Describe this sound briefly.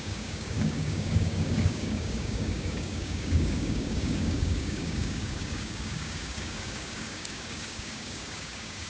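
Thunder rumbling over steady rain.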